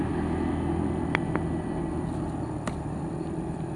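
A passing motorcycle fading into a low, steady engine hum, with a few sharp clicks about one and a half seconds in and near three seconds in.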